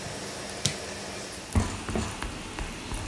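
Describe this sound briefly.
Silicone whisk stirring thick, risen yeast batter in a glass bowl: faint wet squishing.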